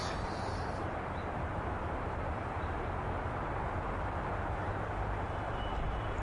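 Steady outdoor city background noise: an even, low rumble with a soft hiss above it, like distant urban traffic.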